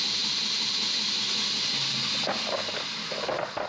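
Belt grinder running with a steady hiss, then spinning down and fading from about three seconds in, with a few light clicks and knocks near the end.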